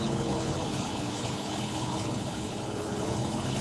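John Deere 250G tracked excavator's diesel engine running steadily while its grapple arm works.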